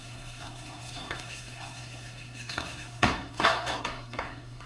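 Small tea-party dishes and cups clattering and clinking on a table as they are handled, with several sharp knocks in the second half.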